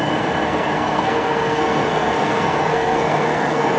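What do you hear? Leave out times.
Terex T560 truck crane running steadily with a constant whine.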